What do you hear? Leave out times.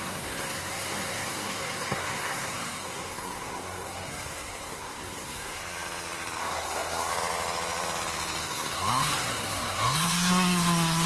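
Echo CS-2511T top-handle chainsaw, a small two-stroke, cutting through a dead log, its revs dipping and recovering several times as the chain bites.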